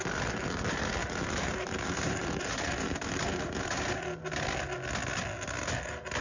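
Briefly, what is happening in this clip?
Tuned car engines held against two-step launch limiters, the exhausts giving a loud, dense, rapid crackle of pops and bangs.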